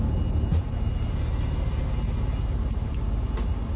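Jet airliner (Airbus A320 family) on short final with gear down, its engines giving a loud, steady, low-heavy roar. A brief thump comes just under a second in.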